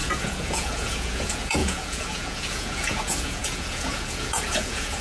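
Metal spoon clinking lightly against a stainless steel bowl as rice is stirred and mixed, a few scattered clinks with the two sharpest just under two seconds in and near the end.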